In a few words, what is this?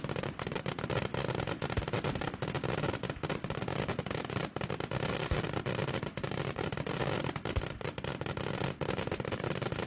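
fireworks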